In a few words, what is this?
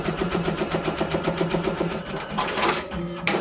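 sewing machine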